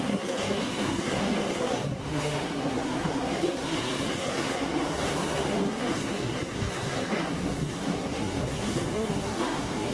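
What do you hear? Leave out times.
Container freight train passing close by at speed: the steady, loud rumble and rattle of its wagons' wheels running on the rails.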